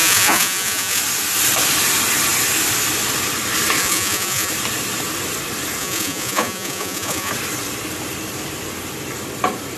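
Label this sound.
frying pan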